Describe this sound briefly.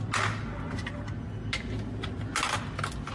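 Hard plastic shape blocks knocking and clicking against a plastic shape-sorter cube as they are handled and pushed into its holes: a string of irregular sharp clicks and knocks.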